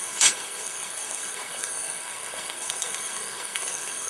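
A single sharp click about half a second in as the open-air reed switch, welded shut by its own sparking, is poked free with a finger; otherwise only quiet room tone.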